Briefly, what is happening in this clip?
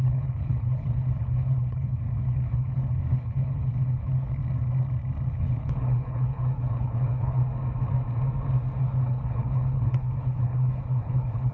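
Wind and tyre noise on a bicycle-mounted GoPro during a fast road descent: a loud, steady rumble.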